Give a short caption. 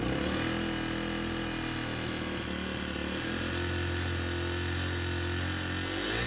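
2021 Kawasaki KX450's single-cylinder four-stroke engine running after a cold start.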